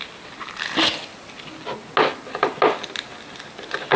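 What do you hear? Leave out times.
Hands kneading slime and pulling it out of its container.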